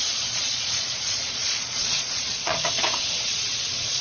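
Butter sizzling steadily in a nonstick pan around a frying mutton paratha, with a few short clicks about two and a half seconds in.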